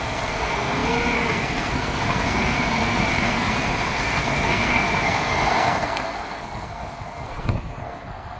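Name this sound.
train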